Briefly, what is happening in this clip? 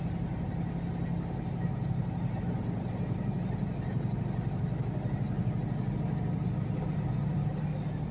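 Semi truck's diesel engine running steadily under road noise, heard inside the cab while driving on the highway.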